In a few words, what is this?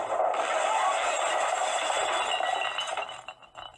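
film soundtrack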